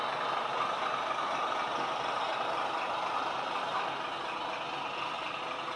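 H0-scale model freight wagons rolling past on the track: a steady rattle of small metal wheels on the rails that slowly fades.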